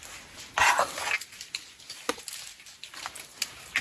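A metal spoon serving curry into bowls: a short scrape about half a second in, then a few light taps and clicks.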